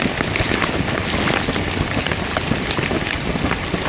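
Rain falling on a tent, a steady hiss with many separate drops tapping irregularly on the fabric.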